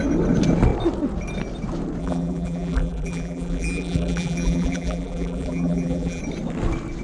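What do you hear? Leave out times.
A small bell jingling in irregular shakes as walkers step downhill, over footsteps scuffing and crunching through dry leaf litter.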